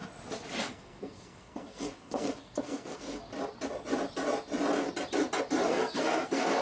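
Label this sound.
pencil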